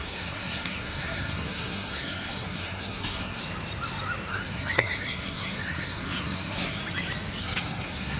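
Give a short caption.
Outdoor ambience: a steady background hum with birds chirping faintly now and then, and a couple of sharp clicks.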